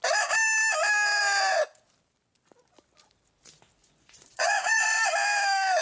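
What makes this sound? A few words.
rooster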